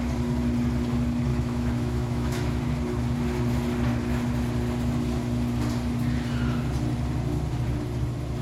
Sound effects > Other mechanisms, engines, machines
DOORElec-Samsung Galaxy Smartphone Garage Door, Mechanical, Close Nicholas Judy TDC
A mechanical garage door closing.
close, foley, garage, mechanical